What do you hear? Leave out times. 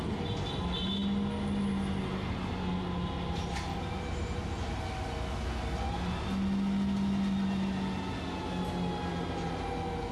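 Irisbus Cityclass CNG city bus heard from inside while under way: a steady low engine and road rumble, with whining tones that rise and fall in pitch several times as the bus speeds up and slows.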